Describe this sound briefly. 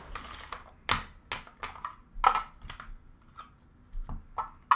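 Hands opening and handling a trading-card box and its packaged items.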